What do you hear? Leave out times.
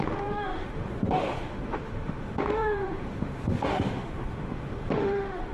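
Tennis rally.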